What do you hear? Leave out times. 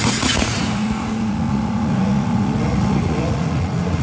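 Sport-compact drag race cars' engines. First a burst of sharp crackling pops.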